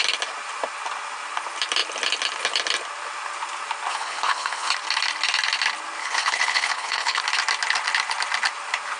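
Plastic clicking and rattling from a Motive Power Bleeder tank and its hose being handled and connected, in several short flurries of quick clicks.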